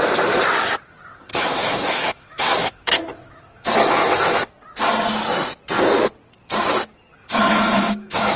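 Aerosol can of brake cleaner spraying in about nine short bursts, each under a second, onto a dirty riding-mower engine to clean it. A sharp click about two and a half seconds in.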